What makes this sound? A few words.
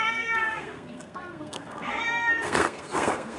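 cat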